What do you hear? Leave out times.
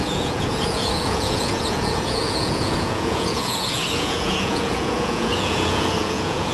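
Racing kart's motor running at racing speed, its note rising and falling slightly through the corners.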